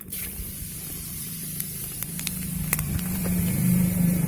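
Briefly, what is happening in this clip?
Whole spices (black pepper, cumin, cardamom, cloves) dropped into hot oil in a kadai.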